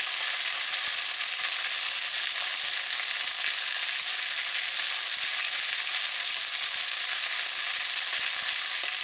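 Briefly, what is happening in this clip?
Scored pork belly frying in a pan, its fat sizzling with a steady, even hiss.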